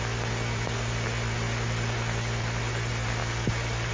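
Steady hiss and mains hum of an old film soundtrack during a pause in the narration, with two faint clicks, about a second in and near the end.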